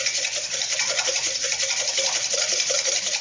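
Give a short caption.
Wire balloon whisk beating egg yolks and mustard in a stainless steel bowl: a rapid, steady scraping of the wires against the metal. The yolks are being whisked to a foamy ribbon stage before oil goes in for mayonnaise.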